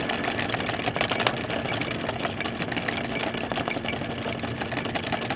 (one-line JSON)
{"title": "Tempelhofer Feld, Berlin, Deutschland - wind wheel, Almende Kontor", "date": "2012-12-28 13:30:00", "description": "wind is the protagonist on the Tempelhof field. this part, called Almende Kontor, is dedicated to an experimental urban gardening project. even on winter days people sit here and enjoy the sun and sky, or their self build wooden schrebergarten castles... an adventurous wind wheel emsemble rattles in the wind.\n(SD702, AT BP4025)", "latitude": "52.47", "longitude": "13.42", "altitude": "53", "timezone": "Europe/Berlin"}